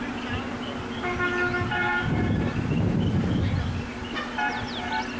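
Outdoor ambience with two stretches of steady pitched tones, each with several overtones, about a second in and again about four and a half seconds in. Between them a louder low rumble runs for nearly two seconds. Faint high chirps sound throughout.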